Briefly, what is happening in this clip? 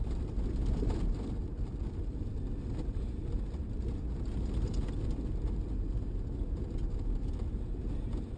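4x4 driving on a rough gravel desert track, heard from inside the cab: a loud, steady low rumble of engine and tyres on the loose surface, with a few faint ticks.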